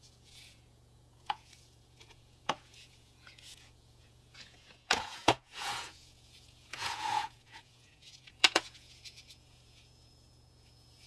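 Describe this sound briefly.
Close handling noises of resin crafting: gloved hands rustling, with light taps and scrapes as small resin pieces and a UV resin brush bottle are handled and set down. They come as scattered short rustles and sharp clicks, bunched into a few clusters.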